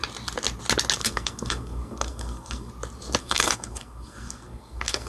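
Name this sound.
plastic wrapper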